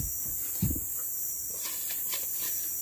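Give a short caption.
A steady high-pitched chorus of forest insects.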